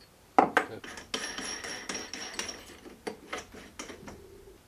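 Metal clinks and a scraping, rattling stretch as a twist drill bit is handled and clamped in the chuck of a magnetic drill press. A few sharp clicks come first, then a second or so of scraping rattle, then more single clicks.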